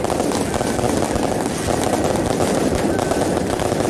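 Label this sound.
fireworks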